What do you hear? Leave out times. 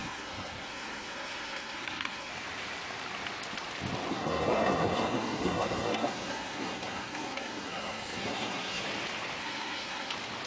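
Steady rain falling through a thunderstorm.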